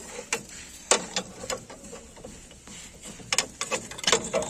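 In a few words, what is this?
hand tools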